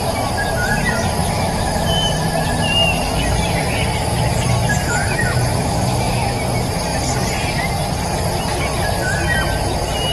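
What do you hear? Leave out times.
Birds giving scattered short chirps and whistles, over a steady high insect drone.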